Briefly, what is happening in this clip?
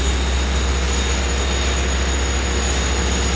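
Long Island Rail Road diesel-hauled train of bilevel coaches pulling past the platform.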